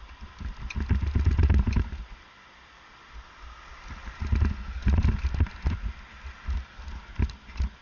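Bicycle riding down a flight of stairs: rapid clattering knocks and thumps as the wheels drop off each step and the bike rattles. There are two loud runs, the first the loudest, then a few lighter knocks.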